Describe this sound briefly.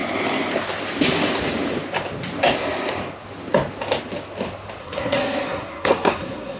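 Hand screwdriver driving the fixing screws of a plastic light switch plate into its back box: irregular small clicks, ticks and scrapes of the screwdriver tip and the plastic.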